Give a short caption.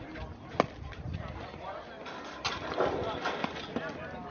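Voices of spectators talking in the background.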